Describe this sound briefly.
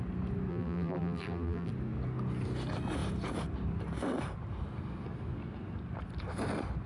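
Close-miked eating: a man chewing a mouthful of pancit canton (instant fried noodles), with many small clicks of a fork and mouth over a steady low rumble.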